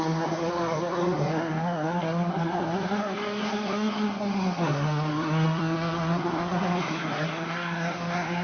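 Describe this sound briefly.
Several touring race cars' engines revving hard as the cars accelerate past one after another.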